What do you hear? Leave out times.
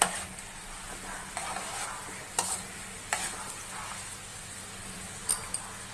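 Tempering spices (mustard seeds, cumin, split chickpeas, urad dal and dried red chillies) sizzling in hot oil in a steel pan while a spoon stirs them. A handful of sharp clicks stand out over the sizzle.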